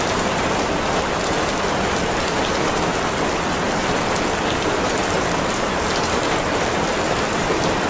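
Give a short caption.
Steady rain falling: an even hiss sprinkled with faint ticks of single drops.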